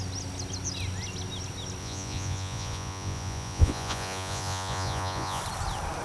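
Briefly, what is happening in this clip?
Summer meadow ambience: a steady high-pitched insect drone.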